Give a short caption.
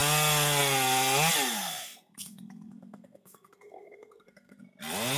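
Chainsaw running steadily.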